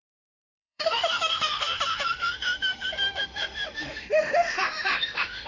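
Silence for about a second, then high-pitched laughter starts suddenly: quick, repeated giggles and snickers that run on without a break.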